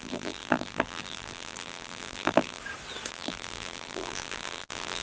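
An insect buzzing steadily through the first half, with three sharp clicks of the metal rod knocking on a wooden chopping board as a fish is handled.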